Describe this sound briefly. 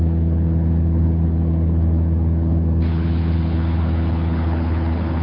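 Steady drone of a single-engine piston propeller plane's engine at a constant setting.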